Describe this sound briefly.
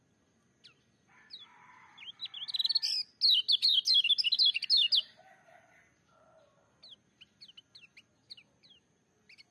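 Kecial kuning white-eye singing.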